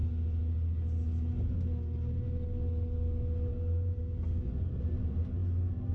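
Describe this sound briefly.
Volvo EC700CL excavator's diesel engine running steadily under working load, heard from inside the cab, with a higher whine that swells and fades several times as the boom, arm and bucket are worked.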